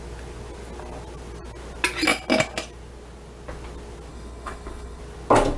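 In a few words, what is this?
cooking pan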